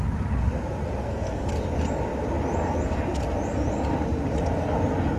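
Steady low outdoor background rumble, with a few faint, short, rising high chirps scattered over it.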